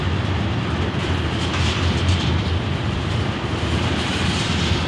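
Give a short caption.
Loaded ethanol tank cars rolling past: a steady rumble of steel wheels on rail, with occasional clacks as the wheels cross rail joints.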